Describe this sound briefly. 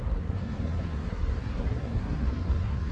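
Steady low rumble of motor engines, with engine tones that shift slowly in pitch.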